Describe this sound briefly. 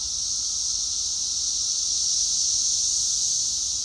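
Loud chorus of Brood X periodical cicadas (Magicicada), masses of them shaking their timbals in a steady, high-pitched drone that slowly swells and fades, with a fainter lower tone underneath.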